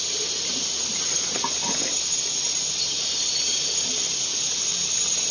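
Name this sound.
insects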